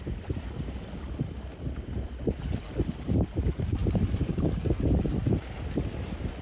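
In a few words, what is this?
wind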